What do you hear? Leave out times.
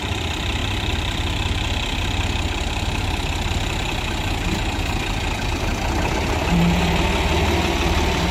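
Diesel tractor engines running steadily as two tractors chained back-to-back pull against each other in a tug-of-war.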